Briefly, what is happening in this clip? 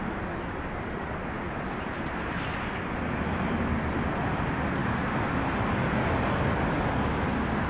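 Jet engines of a twin-engine airliner on final approach, a steady rushing noise mixed with storm wind.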